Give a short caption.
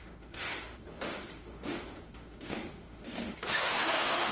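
Cordless drill-driver backing out the screws that hold a car's plastic front bumper: short clicks and knocks of handling.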